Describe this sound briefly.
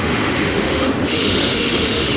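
Freight train of autorack cars rolling past: a steady rumble of steel wheels on rail with high-pitched wheel squeal that comes and goes as the cars take the curve.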